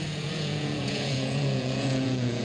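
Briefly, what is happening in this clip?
Autocross race cars' engines running hard on a dirt track, several at once, growing steadily louder as the cars come closer.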